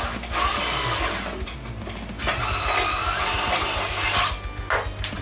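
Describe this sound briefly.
Cordless drill-driver running in three bursts.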